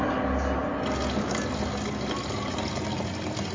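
Liquid poured from a Jobo film-processing tank into a plastic bucket: a steady splashing pour that starts suddenly about a second in, after a low hum.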